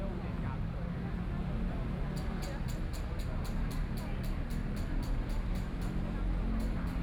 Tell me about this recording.
Go out to the plaza from the station, Traffic Noise, Above the train tracks running through, The crowd, Binaural recordings, Sony PCM D50 + Soundman OKM II